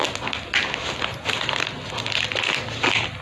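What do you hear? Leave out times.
Plastic parcel wrapping crinkling and crackling as it is pulled open by hand, in irregular bursts of crackles.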